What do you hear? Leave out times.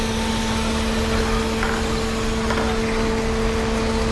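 Low rumble of street traffic.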